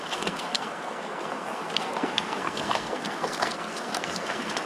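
Shallow creek water running over a rocky bed, a steady rush, with scattered small sharp splashes from a hooked rainbow trout thrashing at the surface.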